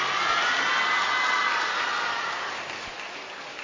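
Audience applauding and cheering, with mixed voices in the crowd; it swells in the first second and then slowly fades.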